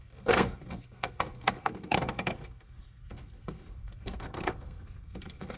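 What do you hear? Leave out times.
Hard plastic knocks and clicks from a Toyota Tacoma's grille being pried and pulled loose from its clip tabs by hand.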